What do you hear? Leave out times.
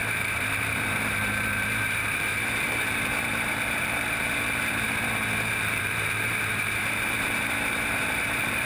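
Caged racing kart's engine running hard at racing speed, a steady, unbroken drone heard from on board.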